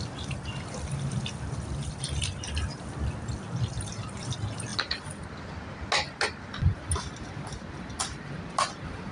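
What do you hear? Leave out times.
Water from a jet pump's open outlet splashing onto the ground, faintly.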